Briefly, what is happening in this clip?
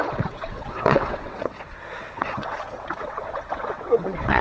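Hands splashing in shallow icy water and shoving broken ice slabs about, with sloshing and scattered knocks of ice.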